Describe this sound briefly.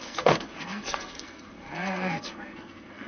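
Short strained grunts of effort.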